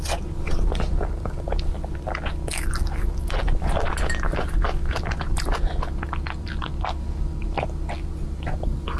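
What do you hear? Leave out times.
Close-miked mouth sounds of eating strawberry crepe cake with whipped cream: soft chewing with many small wet clicks and lip smacks at an uneven pace, over a steady low hum.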